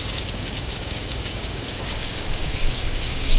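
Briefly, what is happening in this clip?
Fast, fine pattering and skittering of a cockroach's legs scurrying over a surface, coming in bouts.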